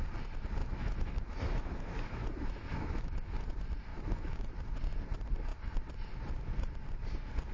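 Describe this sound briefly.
Steady wind noise rushing over the microphone of a camera on a moving road bike, with road noise underneath.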